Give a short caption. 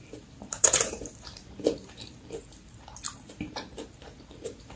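Close-miked eating sounds of a meal of sausage, rice and cucumber: wet chewing and biting with scattered crunches.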